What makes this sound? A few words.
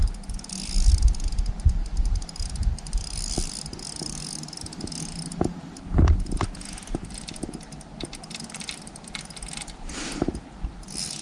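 wind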